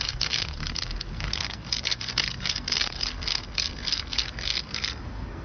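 Gee-haw whammy diddle, a wooden notched-stick propeller toy: a wooden rubbing stick scraped rapidly back and forth over the notches, a rasping scrape of several strokes a second that stops about five seconds in. The friction on the notches is what sets the little propeller spinning.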